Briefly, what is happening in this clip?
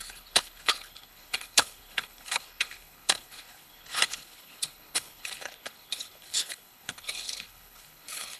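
Garden hoe chopping and scraping into soil.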